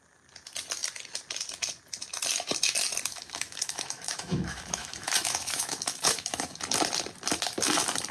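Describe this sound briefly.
Foil-lined wrapper of a Topps baseball card pack crinkling as it is torn open and the stack of cards slid out. A few light handling rustles come first.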